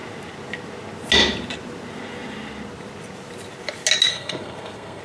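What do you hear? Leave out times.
Two steel adjustable wrenches clinking and knocking against each other and a brass flare fitting as they are set on it and turned to tighten it, in scattered clicks with short ringing.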